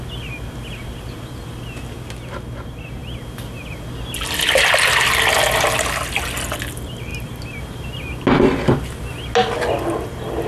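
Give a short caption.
A wooden spoon stirs raw basmati rice with whole spices in a coated cooking pot, with sharp taps and scrapes of the spoon against the pot.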